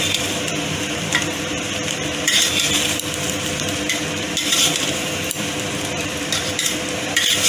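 A metal spatula stirs and scrapes cooked rice in an aluminium pot, with a few short clattering scrapes against the pot's side.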